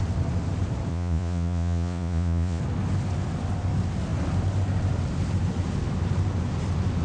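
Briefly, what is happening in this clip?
Motor launch engine running at a steady low drone under way, with wind buffeting the microphone.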